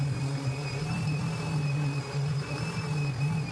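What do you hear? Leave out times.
Electric random orbital sander running steadily against a black walnut table frame, a low hum under a high whine.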